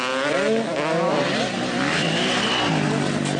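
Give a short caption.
Motocross bike engines revving hard, their pitch rising and falling again and again as the bikes accelerate out of corners and back off.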